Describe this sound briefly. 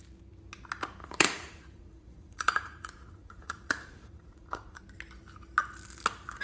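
Plastic slime tubs knocked, clicked and handled as a lid is worked open.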